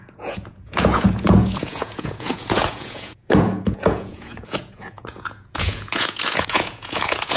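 Plastic shrink wrap crinkling and tearing as it is slit and pulled off a cardboard box, with a few knocks and crackles as the box is handled and opened.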